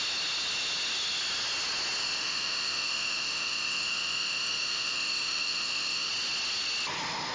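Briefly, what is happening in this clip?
Jet fighter engines running at ground idle on the flight line: a steady high whine over a loud hiss.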